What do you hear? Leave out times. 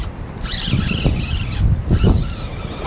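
Wind rumbling on the microphone as a canoe is paddled.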